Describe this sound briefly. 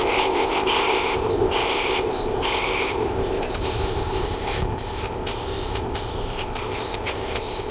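Aerosol spray can of paint spraying alternator parts.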